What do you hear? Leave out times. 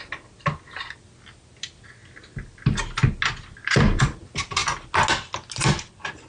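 Plastic and metal clicks and taps from handling the mini PC's bottom cover plate and fan as it is pried loose and lifted off the chassis.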